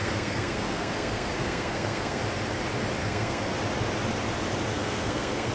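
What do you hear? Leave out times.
Steady rushing roar of a whitewater river tumbling over rocks.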